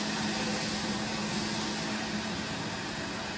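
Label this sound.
reel mower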